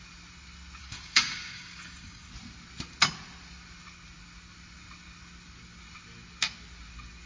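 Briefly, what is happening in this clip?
Automated brake-disc machining cell: a steady machine hum with a thin high whine, broken at irregular intervals by sharp metallic clacks and clunks from its pneumatic slides and gauging station as they handle a large brake disc.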